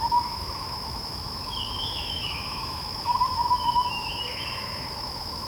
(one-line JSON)
{"title": "Hualong Ln., Yuchi Township - Bird and Frog sounds", "date": "2016-05-04 07:14:00", "description": "Bird sounds, Frog sounds\nZoom H2n MS+XY", "latitude": "23.93", "longitude": "120.89", "altitude": "725", "timezone": "Asia/Taipei"}